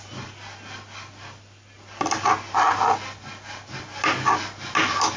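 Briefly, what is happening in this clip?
A knife scraping and clattering through kinetic sand on a hard surface.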